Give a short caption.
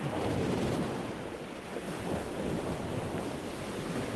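Sea waves washing onto a beach.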